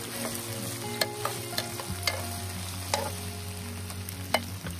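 Sausages, onion and bell peppers sizzling as they stir-fry in a hot griddle pan, a utensil scraping through them and clicking against the pan several times.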